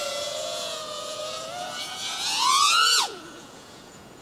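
FPV racing quadcopter's motors whining at part throttle. The whine climbs steeply in pitch as the throttle is punched just before 3 s in, then drops away suddenly as the throttle is cut, leaving only a faint hiss while the quad falls into a dive.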